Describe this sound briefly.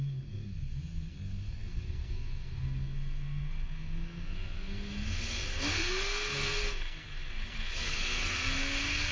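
Nissan Skyline R34's straight-six engine pulling away from a stop, its pitch rising as it revs up.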